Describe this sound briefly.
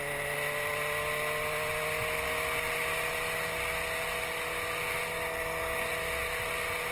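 2006 Suzuki GSX-R1000 inline-four engine running under load, with wind rushing past the helmet.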